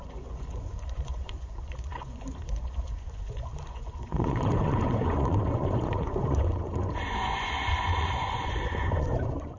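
Underwater ambience picked up by a camera below the surface: a steady low wash of water noise. It steps up in loudness about halfway through, and a brighter hiss with faint steady tones joins in later. The sound cuts off suddenly just before the end.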